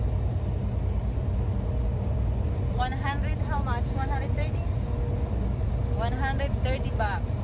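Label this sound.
truck engine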